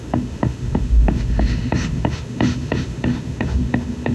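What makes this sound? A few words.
stylus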